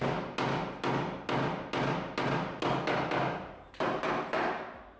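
Hammer blows on the sheet metal of a damaged pickup bed, knocking out a dent. The strikes come in a steady run of about two to three a second, with a brief pause a little past halfway.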